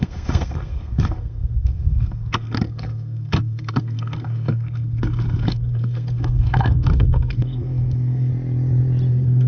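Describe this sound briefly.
Repeated light clinks and knocks of a steel jug and plastic lids being handled and set down on stones.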